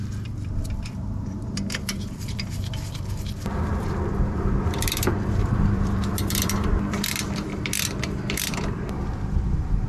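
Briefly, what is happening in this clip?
Ratchet wrench clicking as it runs in and tightens the caliper bolts on a Smart Fortwo's front brake caliper.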